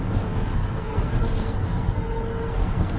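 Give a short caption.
Car driving, heard from inside the cabin: a steady low rumble of engine and road noise, with a faint steady hum.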